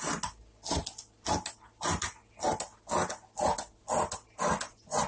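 Orange-handled tailoring scissors cutting through folded layers of cloth in a steady run of crunchy snips, about two a second.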